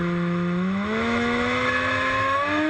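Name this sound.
RC plane motor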